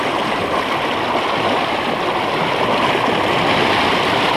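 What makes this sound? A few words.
river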